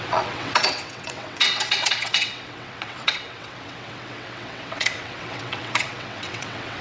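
Metal clanks and clinks of a locking C-clamp being set on a steel bar and plate, a cluster between about a half and two and a half seconds in, then a few single knocks. A steady low hum runs underneath.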